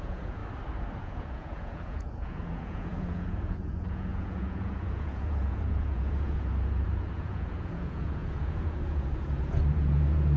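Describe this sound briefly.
City road traffic: cars running by in a steady low hum.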